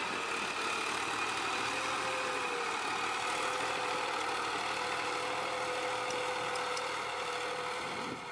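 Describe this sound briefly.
Farm tractor's diesel engine running under load while pulling a disc plough through rough ground.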